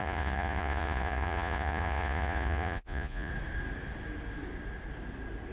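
An N700S Shinkansen train passing through the station at speed: a loud rush of air and wheel noise. The sound cuts out for an instant about two and a half seconds in, then fades as the train moves away.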